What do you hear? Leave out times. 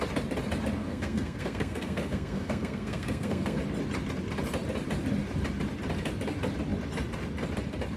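Freight train cars rolling past close by, steel wheels clicking and clattering over the rail joints with a steady rumble.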